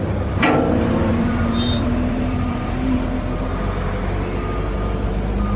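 Wheel loader engine running steadily while its bucket is emptied into a trailer, with a sharp metal bang about half a second in that rings on briefly.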